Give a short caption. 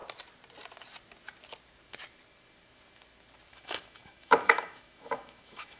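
Tarot cards being gathered up off a card stand and handled: scattered light taps, clicks and rustles.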